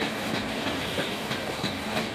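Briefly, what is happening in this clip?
Empty coal hopper cars of a freight train rolling past: a steady rumble of steel wheels on the rail.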